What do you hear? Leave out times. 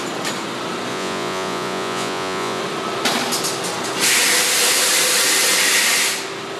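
Automated hot air solder leveling (HASL) machine running with a steady hum.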